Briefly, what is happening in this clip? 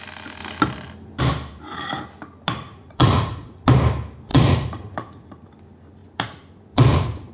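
Club hammer striking a small transformer's laminated steel core against a steel plate.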